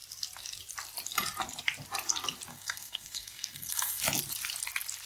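Frozen chicken shami kabab patties shallow-frying in ghee, the fat crackling and popping steadily, with a louder burst of sizzle about three and a half seconds in as a patty is turned over.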